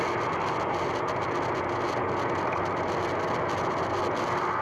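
Steady engine and road noise of a car driving, growing louder near the end.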